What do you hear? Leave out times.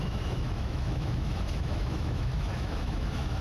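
Kominato Railway diesel railcar running along the line, heard from inside the car: a steady, unbroken rumble of engine and wheels on rails.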